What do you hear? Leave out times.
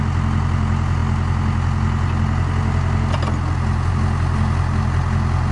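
1991 Case 580 Super K backhoe's diesel engine running steadily under the hydraulics as the backhoe arm and front loader are worked.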